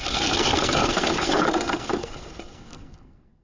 Sound effects > Objects / House appliances
Sound of toy car rolling on gravel. Recorded on AT879 and mixed in Adobe Audition.
childish, toy, toycar